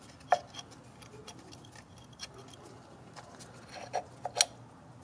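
A few sharp small clicks and knocks of the injector-puller tool attachments being twisted a quarter turn onto the fuel injectors by a gloved hand: one about half a second in, then a quick cluster near the end, the loudest of them there.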